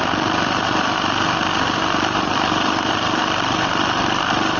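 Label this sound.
embroidery machine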